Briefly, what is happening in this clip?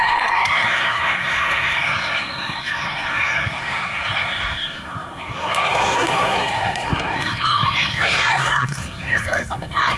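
High-pitched voices of players calling and shouting across a football pitch.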